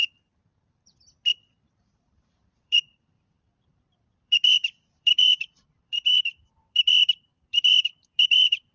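Small plastic toy whistle blown as a bird-hunting call for partridges: three single short, high chirps a second or so apart, then from about halfway a steady run of short chirps, roughly one and a half a second.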